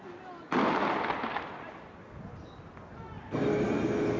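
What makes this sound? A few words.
gunfire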